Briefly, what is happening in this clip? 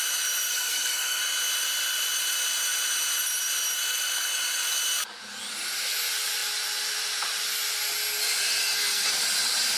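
Power saws cutting sheet panels: a table saw runs steadily as a panel is ripped.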